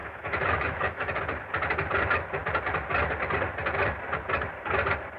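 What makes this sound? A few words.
aircraft engine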